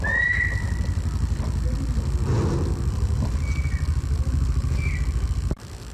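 A low, fluttering rumble with a few faint high chirps over it, cutting off suddenly near the end.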